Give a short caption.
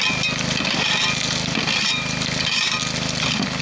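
Small petrol water pump engine running steadily, feeding a highbanker, with water splashing through the hopper.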